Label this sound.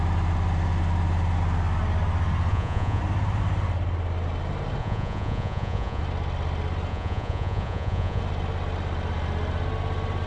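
lawn mower engine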